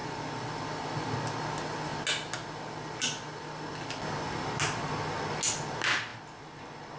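About five sharp, light clicks of small repair tools (screwdriver and tweezers) on a smartphone's metal mid-frame and flex-cable connector as it is being taken apart, the last two close together. A faint steady hum runs underneath.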